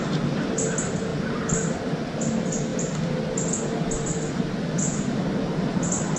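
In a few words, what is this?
woodland ambience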